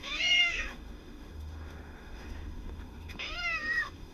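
Domestic cat meowing twice, two long drawn-out meows about three seconds apart, the first louder. A hungry cat begging for food while it waits to be fed.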